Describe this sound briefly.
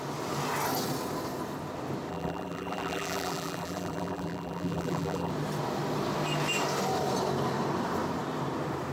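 Car driving on a city street, heard from inside the cabin: steady engine and road noise.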